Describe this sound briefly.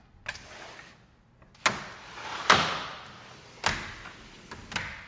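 Vinyl glazed panels of a PGT Eze-Breeze four-track porch window being fitted into and slid up and down their aluminum frame tracks: a run of clicks, knocks and short sliding rattles, with several sharp clacks as the panels stop.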